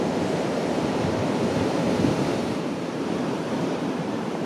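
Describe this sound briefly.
Sea surf washing on the beach with wind noise, swelling and easing.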